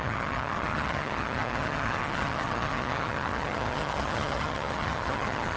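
Steady rush of nearby road traffic, the tyres and engines of passing cars, with a deeper rumble in the second half.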